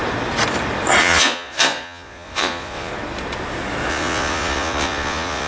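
Steel axle bolt being pushed through a scooter's front wheel hub and fork: a short scrape, then three sharp metallic clicks between about a second and a half and two and a half seconds in, over a steady background hum.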